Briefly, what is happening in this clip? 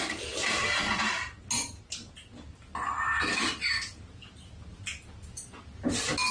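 Metal spoons and chopsticks clinking and scraping against ceramic bowls as two people eat, with a few sharp clinks spread through.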